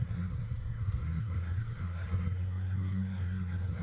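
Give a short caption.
Trabant rally car's two-stroke engine at full effort, loud throughout, its pitch climbing and dropping again and again as it is revved hard through gear changes and corners.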